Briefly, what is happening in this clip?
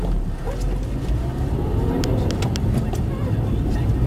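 Car driving, heard from inside the cabin: steady engine and tyre rumble.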